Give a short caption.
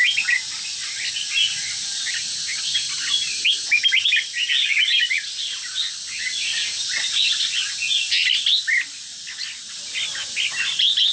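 Red-whiskered bulbul of the northern Vietnamese strain singing.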